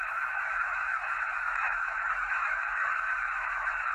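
Steady hiss from a Panasonic IC voice recorder playing a recording back through its small speaker, thin and tinny, as if heard over a radio. It is the silent stretch of the recording between a spoken question and a reply, with a faint click about three seconds in.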